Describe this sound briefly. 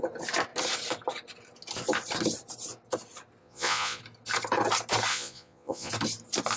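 Small sheets of coloured paper being folded and creased by hand, rustling and rubbing in short bursts with brief pauses between.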